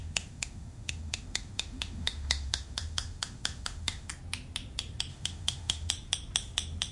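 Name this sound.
bottle tapping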